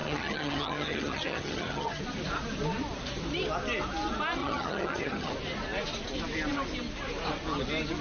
wochenmarkt im alten stadtzentrum von ratingen, aufnahme im frühjahr 07 morgens
project: social ambiences/ listen to the people - in & outdoor nearfield recordings
zentrum, marktplatz